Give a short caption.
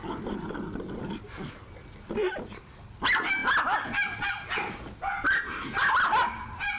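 Schnauzer barking and yipping excitedly at a lawnmower.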